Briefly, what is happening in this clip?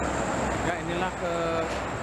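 Multi-lane highway traffic, cars and trucks passing close by in a steady roar of engines and tyres.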